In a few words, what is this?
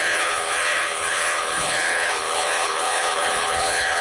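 pet clipper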